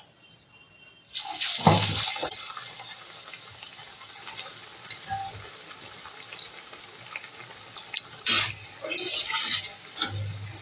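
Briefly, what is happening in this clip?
A few light clicks.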